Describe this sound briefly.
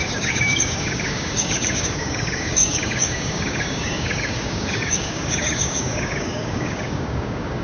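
Stream water rushing steadily over rocks.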